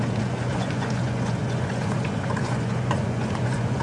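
Wire whisk stirring pancake batter in a glass bowl: faint, irregular clicks of the wires against the glass, over a low steady hum.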